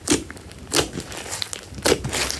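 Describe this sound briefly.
Hands kneading, squeezing and pulling apart a thick beige slime, giving irregular sharp pops, clicks and crackles, some in quick clusters.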